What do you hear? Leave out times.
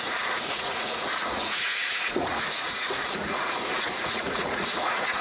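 Steady airy hiss of the excavator cab's ventilation fan blowing.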